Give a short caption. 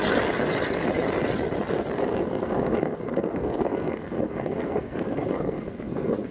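The four Pratt & Whitney R-2800 radial piston engines of a Douglas DC-6B running steadily as the airliner rolls down the runway away from the listener.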